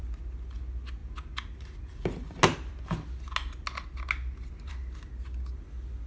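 Plastic clicks and clacks of a DJI Mavic drone battery being handled and its charger plug being worked out of and back into its socket, a quick run of sharp clicks with the loudest clack about two and a half seconds in.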